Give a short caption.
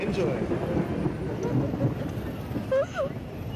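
Steady city street traffic noise from passing cars, with short bursts of voices and a laugh over it.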